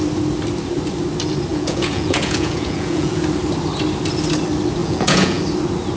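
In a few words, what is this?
motorcycle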